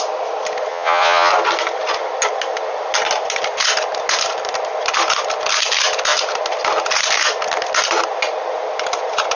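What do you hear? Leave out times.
Irregular clicks, taps and knocks of hard plastic Nerf blaster parts and a small screwdriver being handled and fitted together.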